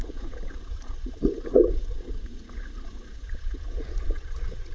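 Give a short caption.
Underwater water noise picked up by a submerged camera: muffled rushing and gurgling. There are a few sharp knocks.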